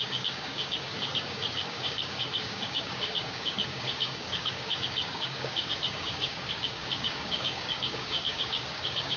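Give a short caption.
Night-time chorus of frogs and insects.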